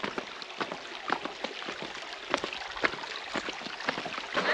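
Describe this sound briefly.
Irregular footsteps and knocks on rock over the steady rush of running water.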